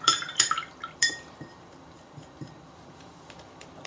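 Three light clinks with a short bright ring, the third ringing longest, followed by faint handling ticks.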